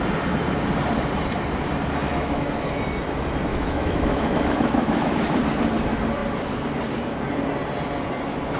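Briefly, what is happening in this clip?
Freight train of autorack cars rolling past close by: a steady rumble and rattle of steel wheels on the rails.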